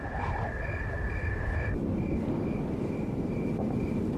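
Night-time insect chorus: a steady high trill that stops about two seconds in, and a short high chirp repeating two to three times a second, over a low background rumble.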